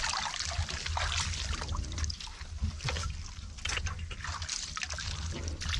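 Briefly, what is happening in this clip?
Hands splashing and sloshing in shallow, muddy water while groping for catfish.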